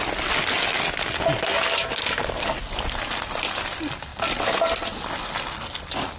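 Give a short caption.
Woven plastic sacks crinkling and rustling as live freshwater snails are handled, with the snail shells clicking against one another and a few short ringing clinks against a metal basin.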